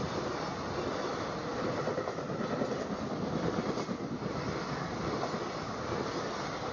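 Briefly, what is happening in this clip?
Long container freight train running past close by, its wagon wheels rumbling and clattering steadily over the rail joints.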